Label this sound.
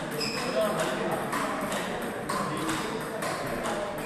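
table tennis ball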